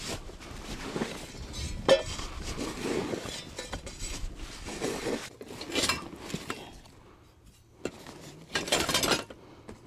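Clinking and rattling of small hard objects being handled, in irregular bursts, with a quieter stretch about two-thirds of the way through.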